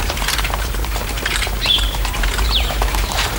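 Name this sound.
birds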